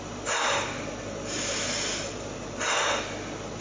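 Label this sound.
breathing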